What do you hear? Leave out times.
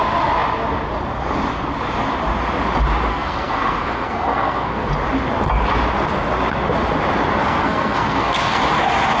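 Indoor ice hockey rink during play, heard from the goal: a steady wash of skating and game noise.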